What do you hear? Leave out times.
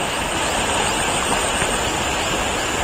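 Steady outdoor background hiss.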